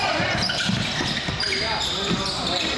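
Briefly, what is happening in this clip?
Live sound of a basketball game in a gym: a basketball bouncing on a hardwood court amid players' and spectators' voices calling out and chattering, echoing in the large hall.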